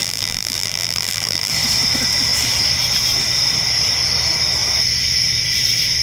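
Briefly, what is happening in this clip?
Crickets chirring steadily in a continuous night chorus over a low hum.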